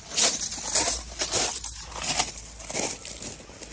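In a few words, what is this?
footsteps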